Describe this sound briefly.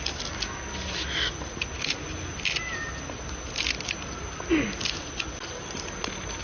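Fresh leafy herbs crackling and rustling as they are pressed by hand into a hollowed-out coconut, heard as a string of short, sharp clicks.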